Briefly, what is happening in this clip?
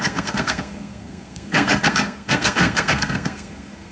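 A coin scratching the coating off a scratch-off lottery ticket, in four short bursts of rapid back-and-forth strokes with brief pauses between them as each spot is uncovered.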